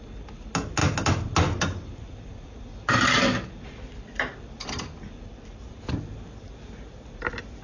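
Kitchen clatter from a plastic measuring cup knocking against the rim of a steel saucepan to shake butter into boiling chocolate syrup: a quick run of clicks, then a louder clatter about half a second long near the middle. A few single light taps follow as a spatula starts stirring the butter in.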